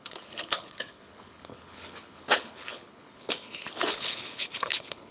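Handling noise from a handheld camera being moved about: scattered, irregular knocks and rustles, thickest near the end.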